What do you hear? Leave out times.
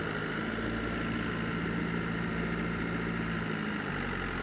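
Tractor engine driving a PTO-powered Seppi tiller, its rotor spinning as it grinds rocks and stumps into the ground; a steady loud engine-and-machine drone.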